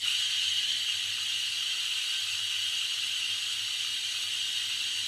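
Water jet from a hose nozzle spraying into a tank of water, switched on abruptly just after the start and then a steady, even hiss.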